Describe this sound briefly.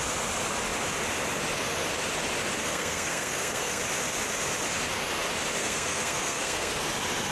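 Steady rush of a fast-flowing, foaming river current.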